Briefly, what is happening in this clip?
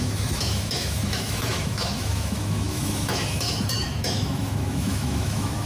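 Metal ladle scraping and clanking against a steel wok as vegetables are stir-fried, in irregular clusters of strikes, over a steady sizzle from the pan.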